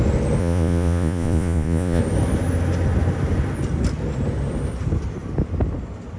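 Diesel truck engine pulling under acceleration, with a high whistle that climbs and breaks off three times, as with gear shifts.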